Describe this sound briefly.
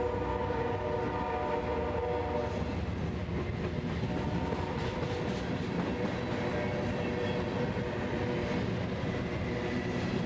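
CSX diesel freight locomotive sounding its horn in several blasts.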